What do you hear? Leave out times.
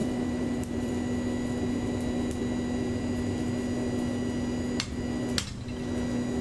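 Steady electrical hum in a workshop.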